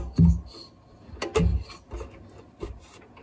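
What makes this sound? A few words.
equipment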